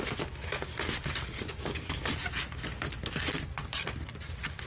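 Paper banknotes rustling and crinkling in the hands, with many short flicks and clicks, as a stack of dollar bills is handled and slid into a clear plastic envelope in a ring binder.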